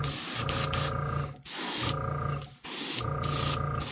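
Airbrush spraying paint in short bursts of about a second each, starting and stopping about four times. Each burst is a hiss with a steady hum and a few held tones under it. The trigger is sticking a little.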